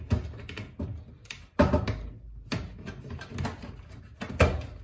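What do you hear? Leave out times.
Handling noise inside a steel desktop PC case: irregular clicks, scrapes and rattles as a hard drive slides into the metal drive cage and power and data cables are pushed into place and plugged in.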